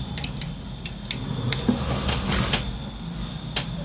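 Handling noise as the camera is reached for: a few light clicks and taps, with a brief rustle about two and a half seconds in, over a faint steady high whine.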